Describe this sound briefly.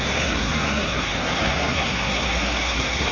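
Gas soldering torch burning with a steady rushing hiss while heating a solder joint. Two faint clicks.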